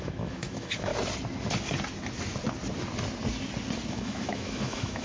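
Plastic side-release buckles on a pet hammock's straps being unsnapped: one sharp click under half a second in, then a few quieter clicks amid rustling of the fabric cover being handled.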